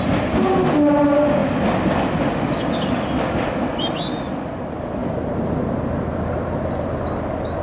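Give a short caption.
Class 122 single-car diesel railcar approaching on jointed track, its wheels clicking over the rail joints.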